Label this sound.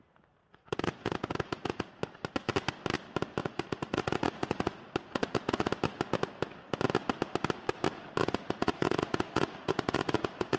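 fireworks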